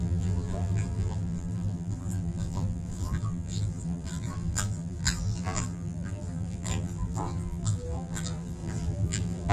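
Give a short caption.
A person chewing and biting food.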